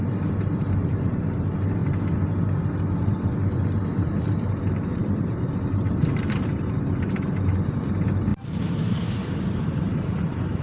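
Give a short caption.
Steady engine and road noise heard inside a moving vehicle's cabin, a low even hum.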